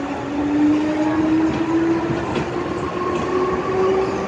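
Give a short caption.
MTR M-Train electric multiple unit accelerating away from a station, heard from inside the carriage: its traction motors give a whine of several tones that climb steadily in pitch over the running rumble, growing louder as it gathers speed.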